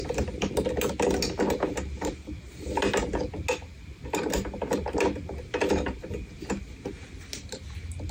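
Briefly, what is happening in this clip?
Irregular clicks, taps and rustles of a Sanitaire upright vacuum's power cord and plastic handle fittings being handled and fitted by hand.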